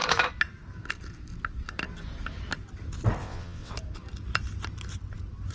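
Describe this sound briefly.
Light hammer taps and scraping as an old rubber air spring bag is worked off an Audi A8 D4 air strut: irregular clicks and knocks.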